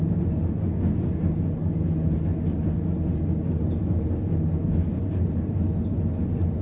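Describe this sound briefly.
Two-axle Gotha T57 tram running along the track, heard from on board: a steady low rumble of wheels on rails and running gear, with a faint motor hum that comes and goes.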